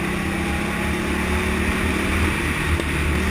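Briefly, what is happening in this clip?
Go-kart engine heard from the driver's seat, accelerating out of a corner.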